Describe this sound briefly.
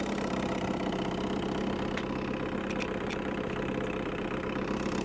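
1974 Johnson 6 hp two-stroke outboard motor running steadily, pushing a small boat along, with no change in pitch or loudness.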